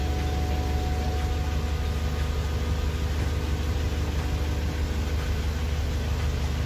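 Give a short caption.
Narrowboat's diesel engine running steadily as a low, even hum.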